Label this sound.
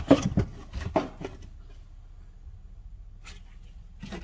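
hand scraping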